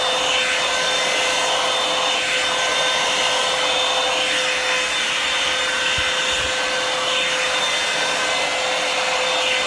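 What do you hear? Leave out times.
Revlon Salon Hair Dryer and Styler, a paddle-brush hot-air dryer, running steadily on its high setting: a constant rush of air with a fixed motor hum, its bristles rubbing through hair as it is drawn along.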